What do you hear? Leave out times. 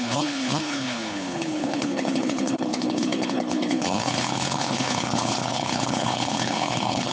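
Husqvarna two-stroke chainsaw revving with no load in the cut.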